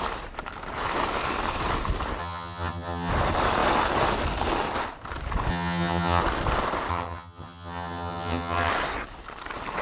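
Skis carving and scraping over packed snow at speed, with wind rushing over the camera microphone. The rushing swells and fades with each turn and drops away near the end.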